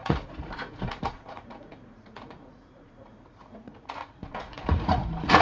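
Hard plastic parts of an opened Nerf blaster clicking and clacking as they are handled and pulled apart. The clicks are scattered, with a quieter stretch in the middle and louder clacks near the end.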